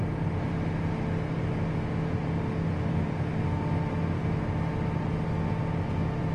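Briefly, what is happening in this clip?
A steady noise.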